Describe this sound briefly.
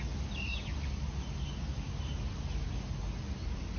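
Small birds giving short, high chirps in scattered bursts over a steady low rumble.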